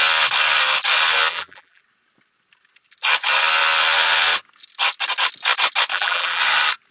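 Brother 4234D overlocker stitching a seam. It runs steadily for about two seconds, stops, runs again briefly about a second and a half later, then gives a few short stop-start bursts before a final steady run of under two seconds that cuts off near the end.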